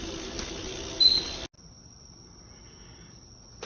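Steady wind and rolling noise from riding a recumbent trike, with a brief high tone just after a second in. It cuts off abruptly and gives way to a quiet stretch with a faint, steady high-pitched whine.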